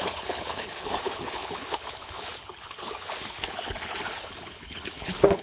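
Water splashing and sloshing as a catch of fish thrashes in a seine net drawn tight in shallow pond water, with many small, sharp splashes.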